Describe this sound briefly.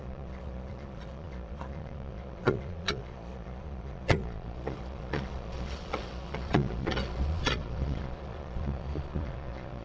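A steel bar knocking and scraping caked mud and corn stalks off the blades of a tandem disc harrow.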